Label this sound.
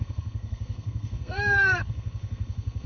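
engine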